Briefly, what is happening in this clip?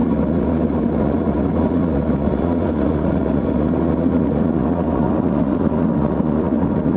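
Cabin drone of a NAMC YS-11's two Rolls-Royce Dart 10 turboprops in the climb: a loud, steady hum with several whining tones on top.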